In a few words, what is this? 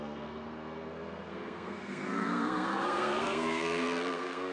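race car engine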